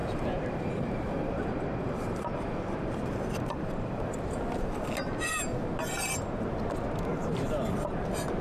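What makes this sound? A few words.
kitchen knife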